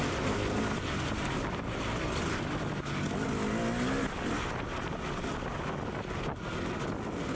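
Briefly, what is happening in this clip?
Two-stroke KTM 250 EXC dirt bike engine running and revving up and down as it is ridden through a muddy trail.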